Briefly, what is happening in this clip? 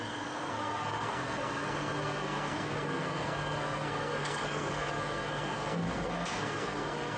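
Surface grinder running with a steady motor and wheel hum.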